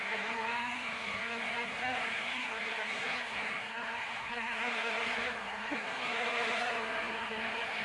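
Quadcopter drone's rotors buzzing steadily as it hovers and drifts overhead. The rotor pitches shift and cross against each other a couple of times as it moves.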